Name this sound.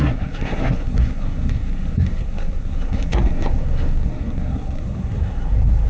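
outboard motor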